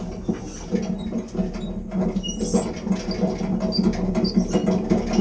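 Hand-cranked cable ferry's winch being turned: gears and cable clicking and rattling rapidly over a steady low hum as the ferry is wound across the canal.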